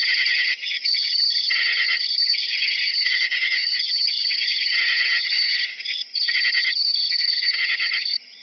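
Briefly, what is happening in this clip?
Insect chorus.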